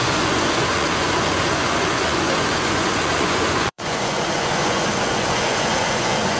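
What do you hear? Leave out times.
Mercedes-Benz OH 1526 bus engine idling steadily with a broad hiss over it.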